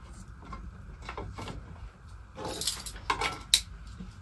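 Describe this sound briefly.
A spatula knocking and scraping lightly against the contact grill's plates and the pressure cooker's pot as grilled chicken pieces are moved across.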